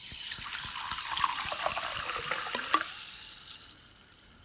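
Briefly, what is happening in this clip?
Water poured into a glass.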